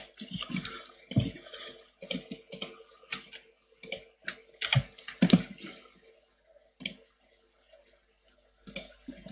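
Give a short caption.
Typing on a computer keyboard mixed with mouse clicks.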